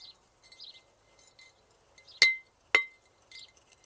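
Two sharp glassy clinks about half a second apart, from a container knocking against a small glass tank as wet sand is tipped in. Faint birdsong chirps carry on behind.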